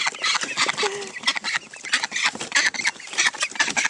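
Domestic ducks quacking, many short quacks in quick succession and overlapping, with other backyard poultry calling among them.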